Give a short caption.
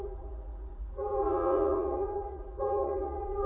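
MBTA commuter rail train's multi-chime air horn sounding the grade-crossing signal: two long blasts, a short one.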